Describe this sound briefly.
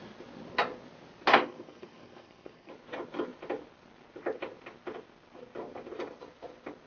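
Hand tool working the bolts on a furnace's sheet-metal blower housing: scattered clicks, taps and knocks of metal on metal.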